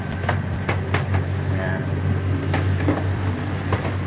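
Boat's engine running steadily, a low drone heard from inside the cabin, with several light clicks and knocks over it.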